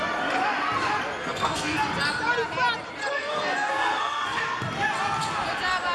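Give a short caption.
Gymnasium basketball game sound: many indistinct voices of players and spectators calling and shouting in a large, echoing hall, with a basketball bouncing on the hardwood court.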